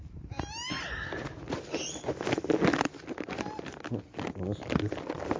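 Young Australian magpie begging for food with a rising, squawking call about half a second in, and fainter short calls later. Rustling and knocking close by as the camera is moved through grass and leaves.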